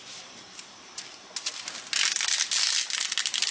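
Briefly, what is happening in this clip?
Dry linguine being handled and dropped into a pot of hot water on the stove: scattered clicks and knocks of the hard pasta and the pot, with a few longer rustling bursts of the packaging.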